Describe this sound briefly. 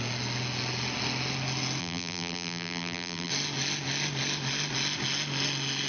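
Antique pulling tractor's engine running hard at steady revs under load as it drags the weight sled.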